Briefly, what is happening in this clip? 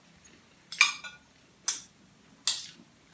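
Metal spoon and fork clinking and scraping on a ceramic plate while eating: a string of short, sharp clinks with a brief ring, coming at irregular intervals.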